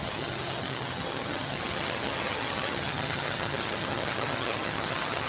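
Steady, even rushing noise, with a faint low hum that grows a little stronger about two and a half seconds in.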